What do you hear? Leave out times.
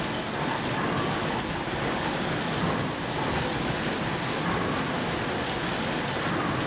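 Stir-fried noodles and bean sprouts sizzling steadily in a frying pan on a gas burner.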